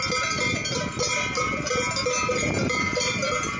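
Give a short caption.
Many cowbells on a herd of cattle ringing together without pause as the cows walk and graze, a dense, overlapping clangour of several bell pitches.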